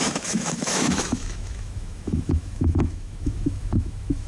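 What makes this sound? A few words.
footsteps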